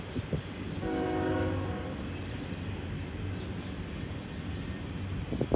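Autorack freight cars rolling past with steady wheel-on-rail noise and a few sharp thumps of wheels over rail joints, loudest near the end. About a second in, a locomotive horn sounds a chord for about a second.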